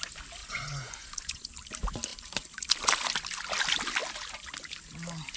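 Shallow muddy water splashing and trickling in many quick irregular strokes as catfish are grabbed by hand and thrash about in it.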